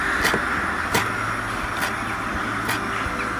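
Chef's knife chopping fresh green herbs on a wooden cutting board: a sharp knock of the blade on the board about every second, around five strokes, over a steady background hum.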